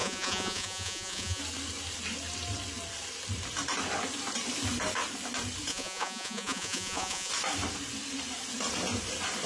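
Chicken pieces with onion, sweet pepper and tomato frying and sizzling in a pot, stirred with a slotted spatula that scrapes and clicks against the pan again and again.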